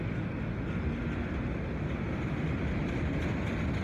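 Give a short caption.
R68A subway train pulling into an elevated station, its wheels rumbling on the rails and steel structure, growing steadily louder as the cars roll in alongside.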